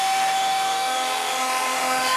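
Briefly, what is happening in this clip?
Makita 2040 thickness planer starting up.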